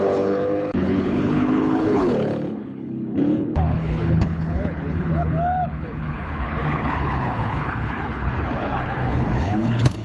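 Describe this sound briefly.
Modified car engines revving hard, their pitch climbing and falling again and again as the cars pull away.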